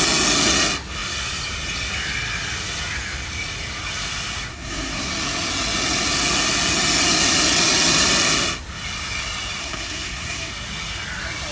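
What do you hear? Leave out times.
Cobra hissing: a long, steady hiss that slowly grows louder.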